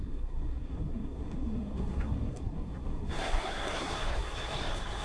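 Fiat Ducato camper van's engine running with a steady low rumble heard from inside the cab. About three seconds in, the sound cuts to beside the front wheel, where BFGoodrich KO2 all-terrain tyres crunch over a loose, rocky dirt track.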